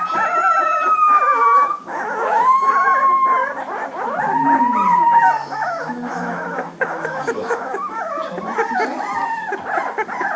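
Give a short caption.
A litter of young puppies whining and howling, several high, wavering cries overlapping one another.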